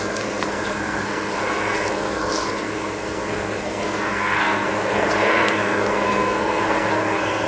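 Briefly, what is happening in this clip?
Small helicopter flying overhead, a steady engine-and-rotor drone that grows gradually louder as the helicopter approaches.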